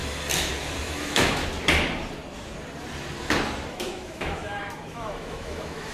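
3lb combat robots fighting in an arena box: about five sharp metallic hits and clatters from weapon strikes and flying parts, over a steady low hum.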